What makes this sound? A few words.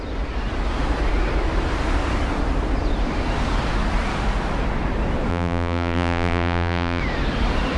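wind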